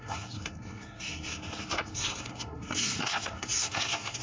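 Paper pages of a book being turned and handled, rustling in several bursts, loudest about three to four seconds in.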